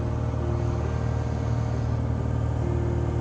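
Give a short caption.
Cessna 170B's six-cylinder Continental piston engine and propeller droning steadily as heard inside the cockpit on approach, with a humming tone that comes and goes.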